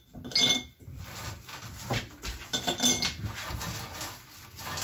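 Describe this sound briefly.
Hard-baked dog biscuits clattering into a glass jar by the handful, with sharp clinks of the glass ringing.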